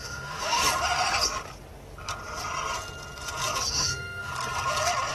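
Electric motor and gearing of an RC rock crawler whining in three throttle bursts of a second or two each, with clicks and scrapes of the tyres on rock as it climbs a boulder.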